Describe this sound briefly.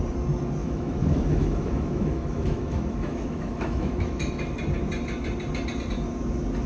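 Rapid-transit train heard from inside the car as it runs along: a steady motor hum with a run of rail clicks.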